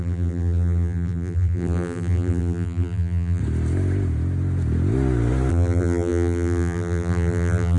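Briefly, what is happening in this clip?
Side-by-side UTV engine working up a steep rock slope, revving up and down as the throttle is worked.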